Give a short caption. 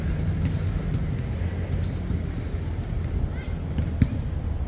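City street ambience: a steady low rumble of traffic.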